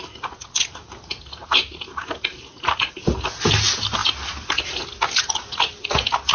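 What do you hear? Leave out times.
A person chewing a mouthful of crispy fried chicken sandwich close to the microphone.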